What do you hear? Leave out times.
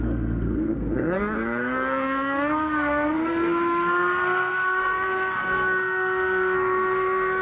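Motorcycle engine running on the road, its pitch rising and falling as the throttle is opened and eased.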